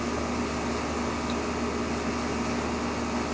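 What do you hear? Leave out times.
Steady, unchanging mechanical hum made of several constant tones over a noisy drone, with no breaks or sudden sounds.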